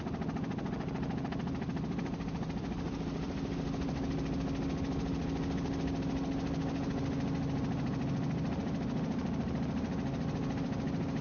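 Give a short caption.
Light helicopter's engine and rotor running steadily, heard from inside the cockpit, with an even low hum through the approach to the landing pad and touchdown.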